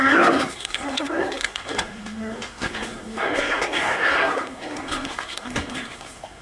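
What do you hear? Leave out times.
Cocker spaniel puppies playing on a tiled floor: scattered clicks, taps and scratches of paws and claws.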